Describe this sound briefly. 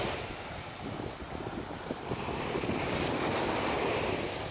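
Small waves breaking and washing up a sandy shore.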